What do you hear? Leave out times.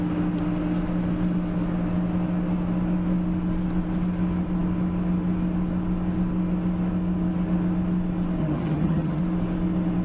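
Nissan Diesel CNG city bus (KL-UA272KAM conversion) running with its engine holding one steady pitch, a constant low hum.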